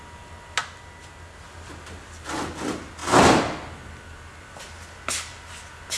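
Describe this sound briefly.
Workshop background.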